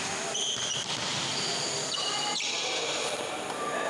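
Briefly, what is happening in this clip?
Balls bouncing and being struck on a hardwood gym floor, several sharp thumps, with a few short high-pitched squeaks.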